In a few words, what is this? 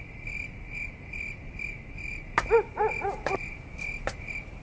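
cricket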